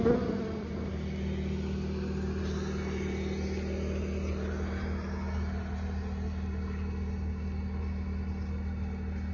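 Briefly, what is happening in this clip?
Feral honey bees buzzing at the entrance of their nest in a dirt bank: a loud, steady hum.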